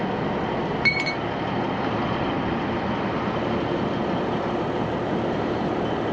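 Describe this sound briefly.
Peterbilt cabover semi's diesel engine idling steadily.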